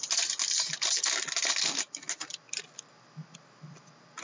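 Trading cards and a card pack being handled: a dense run of crinkling and quick card clicks lasting about two seconds, then scattered light taps as the cards are sorted.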